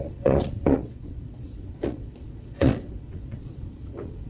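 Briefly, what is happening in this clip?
Metal springform cake pan handled on a countertop: a string of sharp knocks and clicks.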